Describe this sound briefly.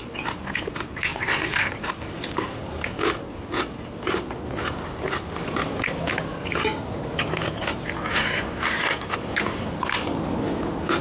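A person eating pork curry and rice by hand: wet chewing and lip smacks with many short, irregular clicks.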